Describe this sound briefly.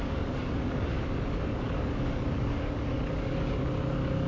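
2022 Kawasaki Z650's parallel-twin engine running under way, its pitch drifting gently up and down with the throttle, over a steady rush of riding noise.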